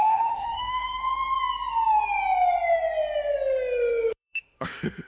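A single siren-like wail: one steady pitched tone that rises slowly for about two seconds, falls for about three, and cuts off abruptly near the end. Short, choppy sounds follow right after.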